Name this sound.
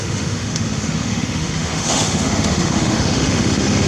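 vehicle engine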